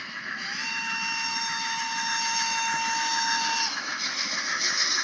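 A model steam locomotive's whistle gives one long steady note lasting about three seconds, sliding up slightly as it starts, over the rolling noise of the model train running on the track. The running noise gets louder and brighter near the end as the train passes close.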